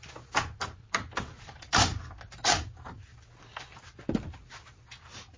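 Scattered light clicks and knocks from tool handling on the washing machine's plastic and metal parts while the pressure switch's screw is taken out. The loudest knock comes about one and a half seconds in.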